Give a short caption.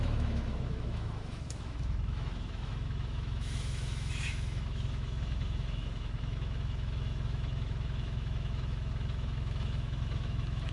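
Engine of a heavily loaded log truck running steadily under load as it climbs a dirt forest slope.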